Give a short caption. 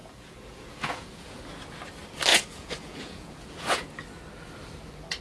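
Scattered clicks, light knocks and short scrapes of hand tools and fixture parts being handled at a tub-and-shower valve, about ten of them.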